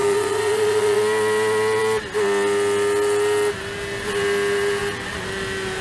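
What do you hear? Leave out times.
Onboard sound of a Spire GT3 Sports 1000 race car's 1000cc motorcycle engine running at high revs.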